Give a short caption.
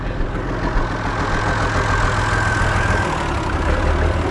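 Massey Ferguson 95X tractor's diesel engine running steadily while its newly fitted hydraulic remote valve is worked.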